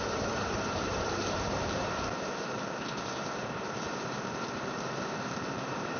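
Water spraying from a garden hose onto a soaked fleece blanket on a stone floor, a steady hiss and splash as the soap is rinsed out.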